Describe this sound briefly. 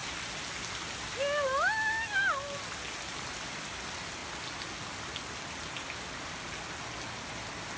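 Heavy rain falling steadily on a garden lawn and foliage.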